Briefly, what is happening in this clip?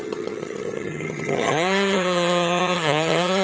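Husqvarna 372 two-stroke chainsaw cutting through eucalyptus logs, running at high revs with its pitch rising and falling repeatedly as it is throttled and loaded in the wood.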